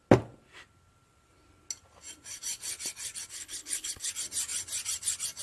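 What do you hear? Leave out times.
A few sharp knocks on a workbench.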